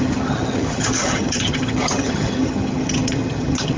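A handful of light, sharp metallic clicks and clinks, spaced irregularly and the loudest near the end, over a steady low hum.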